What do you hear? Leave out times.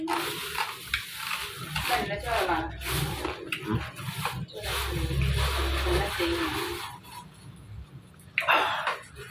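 Close-miked eating sounds: scattered mouth clicks, chewing and lip smacks from a person eating rice by hand.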